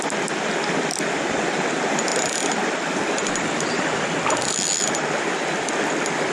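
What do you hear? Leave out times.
Steady rush of a shallow creek running over rocks.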